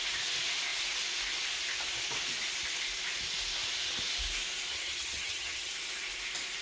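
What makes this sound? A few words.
frying food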